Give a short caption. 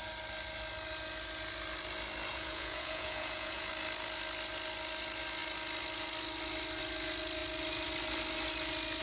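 Radio-controlled scale Gazelle helicopter on T-Rex 600 mechanics in flight: the rotor drive and fenestron tail fan keep up a steady, high, layered whine over a hiss. It grows a little louder and softer as the model moves nearer and farther.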